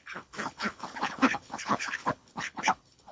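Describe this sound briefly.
A flock of domestic ducks, Indian runner ducks among them, quacking.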